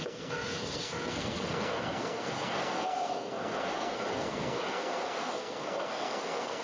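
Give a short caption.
Container wagons of a freight train clattering past over the rails.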